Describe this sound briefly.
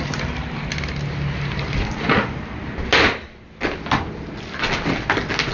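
Footsteps crunching and snapping over debris and broken wood on a floor, a scatter of irregular cracks.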